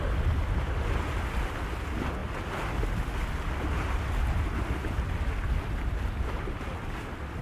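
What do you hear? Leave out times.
Wind buffeting the microphone, a heavy gusting rumble over the steady wash of waves and surf in a rough ocean inlet.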